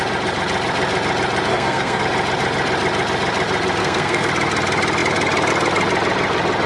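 An engine running steadily with a rapid, even chug, like a tractor at low speed.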